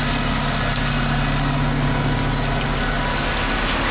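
A heavy diesel engine running steadily with a low, even drone, under a constant hiss.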